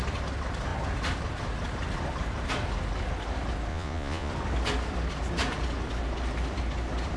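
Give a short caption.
A large Robey horizontal stationary engine running.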